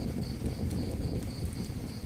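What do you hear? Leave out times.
Wood fire of split kindling and logs burning.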